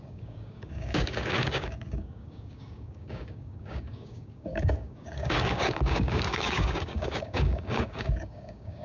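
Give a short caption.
Crumpled brown paper crinkling and rustling as elephant ear bulbs are set down on it in a paper-lined cardboard box, in several short bouts with a few dull knocks of the bulbs landing.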